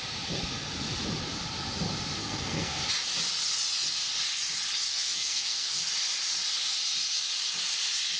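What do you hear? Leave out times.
Manor-class 4-6-0 steam locomotive No. 7828 running past with its cylinder drain cocks open.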